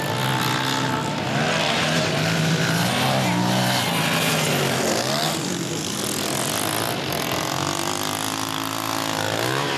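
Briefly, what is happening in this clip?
Several 110cc four-stroke, single-cylinder automatic-clutch youth dirt bikes racing on a motocross track. Their engines rev up and down through jumps and corners, the pitch rising and falling as bikes pass.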